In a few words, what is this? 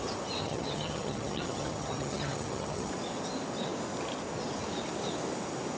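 ambience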